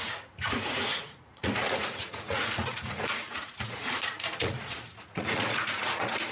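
A broom sweeping the bare cargo floor inside a van in a series of brisk strokes, scratchy swishes with the odd sharp knock of the bristles or handle.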